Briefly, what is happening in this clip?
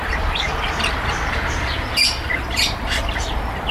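Small caged songbirds chirping and twittering, with many short, high calls coming thick and fast over a low steady hum.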